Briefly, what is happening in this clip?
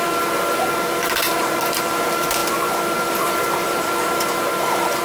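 A steady machine hum made of several held tones, with scattered metallic clicks and clinks of hand tools working on a vine trimmer and picked up from a workbench.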